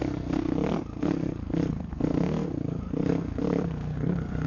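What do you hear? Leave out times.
Off-road motorcycle engine running hard on a dirt trail, its pitch rising and falling with the throttle and dropping out briefly many times as the throttle closes. Clatter and scrape from the bike over the rough ground.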